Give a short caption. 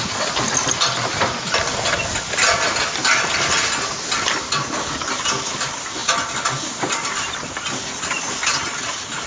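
New Holland bar hay rake working behind a horse-drawn forecart: a continuous rattling clatter of metal tines and gearing, with dry hay rustling and swishing through the rake.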